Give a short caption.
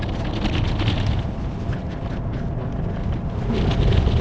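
Road bike ride.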